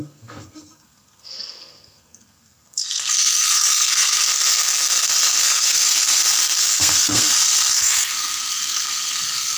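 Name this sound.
frying chicken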